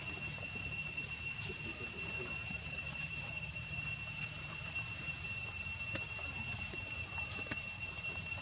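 Steady, high-pitched drone of insects, unchanging in pitch, with a low rumble underneath and a few faint clicks.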